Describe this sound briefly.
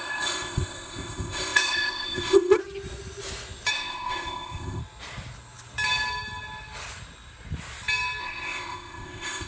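Baldwin steam locomotive No. 26 and its passenger coaches rolling past, with a low rumble of wheels on the rails.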